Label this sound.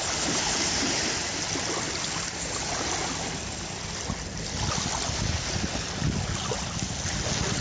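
sea waves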